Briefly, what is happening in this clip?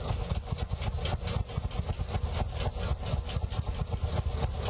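Vintage tractor engine idling with a steady, rapid beat of evenly spaced strokes.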